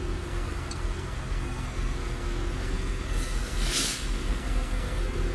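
Diesel train engine idling steadily, with a short hiss of air about three and a half seconds in.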